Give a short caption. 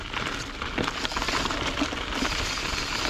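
Canyon Strive enduro mountain bike running fast down a dirt forest trail, heard from a camera on the bike or rider: steady wind rush on the microphone mixed with tyres rolling over dirt, and the bike rattling, with a few sharp knocks over bumps.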